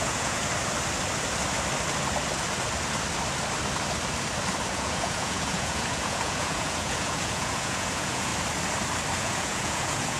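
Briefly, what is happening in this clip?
Garden waterfall and stream cascading over rocks.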